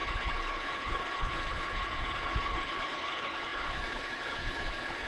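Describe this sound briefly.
Metal lathe turning a stressproof steel bar, the tool taking a cut, with a steady high whine over a low rumble.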